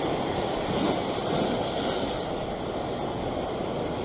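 Surf breaking and washing over a rock shelf, a steady rush of water, with wind on the microphone.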